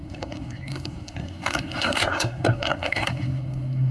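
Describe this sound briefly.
Handling noise from the air rifle and the camera on its scope while aiming.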